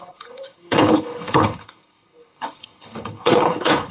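Plastic bottles being handled and set down, knocking against each other and the counter in three short clusters of clunks.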